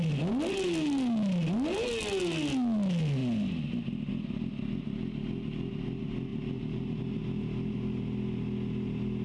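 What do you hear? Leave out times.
2007 Kawasaki ZX-6R's inline-four engine idling through a Hard Rock HR1 shorty pocket exhaust.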